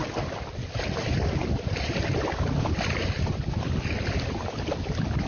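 Wind buffeting the microphone with an uneven low rumble, over small choppy waves lapping against a rocky lake shore.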